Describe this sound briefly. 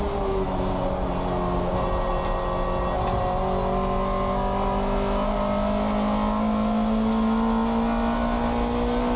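Race car engine running hard at racing speed. Its note climbs slowly in pitch under acceleration and steps suddenly several times.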